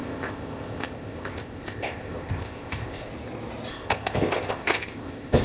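Light clatter of hard objects: scattered clicks and small knocks, with a cluster of louder knocks about four to five and a half seconds in, over a low steady hum.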